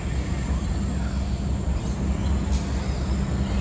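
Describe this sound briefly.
Scattered bird calls and chirps in a walk-through aviary, over a steady low hum.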